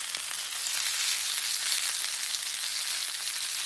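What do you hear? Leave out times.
Hash-brown-crusted walleye fillets sizzling steadily in butter and avocado oil on a hot flat-top griddle as they are flipped.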